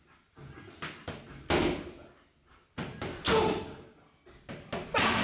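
Hard boxing punches landing in three quick combinations, each two lighter hits followed by a loud heavy blow, the heavy blows about every second and three-quarters.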